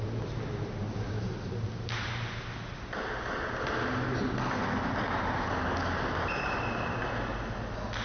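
Table tennis rally: the plastic ball clicking off rackets and table in quick alternation, about two hits a second, starting about two seconds in.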